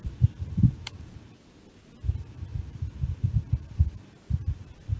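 Irregular low thumps and rumble picked up by a computer microphone on a video call, with a faint click about a second in.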